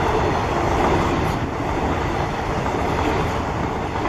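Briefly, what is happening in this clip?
ALCO WDM-3A diesel locomotive approaching with its engine running.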